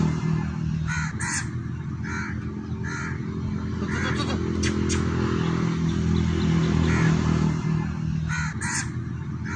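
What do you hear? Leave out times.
Small white spitz-type dog giving short, hoarse, cawing barks in quick runs.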